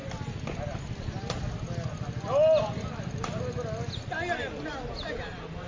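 A few sharp knocks of a sepak takraw ball being kicked, with shouts from players and onlookers; the loudest shout falls between the two strongest knocks.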